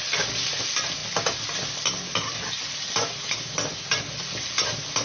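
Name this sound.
frying pan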